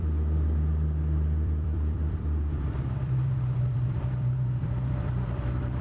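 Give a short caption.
Small boat's motor running steadily underway.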